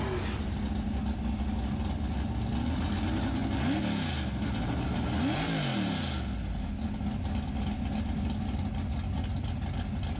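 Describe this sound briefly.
Drag-racing car engine running loud throughout. It starts as a steady rumble.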